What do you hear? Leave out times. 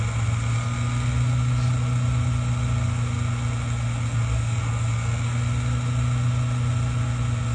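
Ontel Handy Heater Turbo 800 plug-in ceramic space heater running, its fan giving a steady whirring hum.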